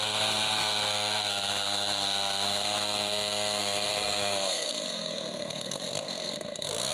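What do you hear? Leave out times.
Stihl MS 070 two-stroke chainsaw ripping lengthwise through a gmelina beam at full throttle under load.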